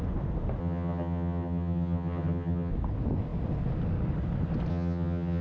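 Steady low rumble of wind buffeting the microphone, mixed with the running noise of a Dodge Ram 3500 pickup driving along a dirt desert track.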